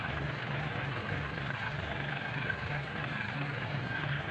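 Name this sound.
diesel engine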